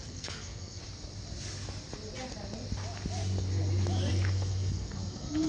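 Outdoor ambience of distant voices and footsteps, with a low steady rumble swelling in the middle for about two seconds.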